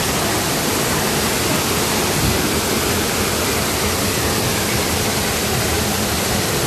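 A large waterfall's water falling, a steady even rush with no break.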